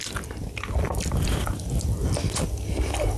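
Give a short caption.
Close-miked mouth sounds of a person eating rice and curry by hand: chewing and wet smacks throughout.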